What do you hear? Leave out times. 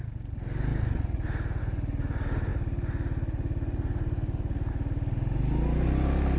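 BMW G310GS single-cylinder motorcycle engine running steadily as the bike rides over a rocky dirt track.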